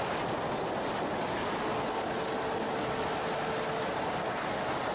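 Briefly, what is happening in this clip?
Ultralight flying boat in flight: its engine and propeller drone blend with wind rushing over the aircraft-mounted camera into one steady, loud, even rush.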